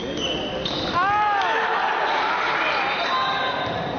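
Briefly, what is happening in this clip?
Volleyball play in a gymnasium: the ball knocking off hands and the floor, sneakers squeaking on the hardwood, and players' voices, all echoing in the hall.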